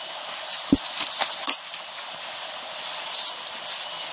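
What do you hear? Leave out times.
Hand tools clicking and clinking on a small engine's top cover as its bolts are undone.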